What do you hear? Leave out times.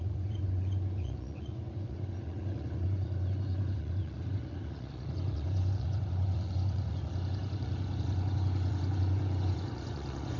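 GE diesel-electric locomotive 4048 running as it hauls a passenger train past.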